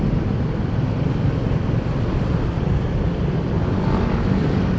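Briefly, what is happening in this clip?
Riding a motorcycle in dense city traffic.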